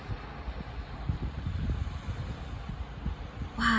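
Wind on the microphone: a low rumble with uneven gusts and a faint hiss, with a voice starting at the very end.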